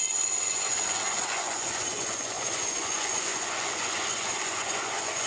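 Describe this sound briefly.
IAR-330L Puma helicopter hovering: a steady high turbine whine from its twin turboshaft engines over the rotor noise.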